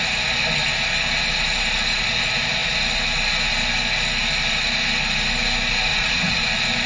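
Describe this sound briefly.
CNC milling machine's spindle and end mill cutting a wet aluminium plate on a 2D adaptive clearing pass: a steady machining whine made of several held tones, with a low rumble underneath that rises and falls slightly.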